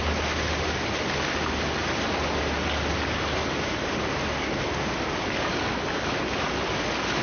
Fuxing Rd., 福興村 - Waterwheel
Waterwheel, Streams of sound, Hot weather
Zoom H2n MS+XY
Hualien County, Taiwan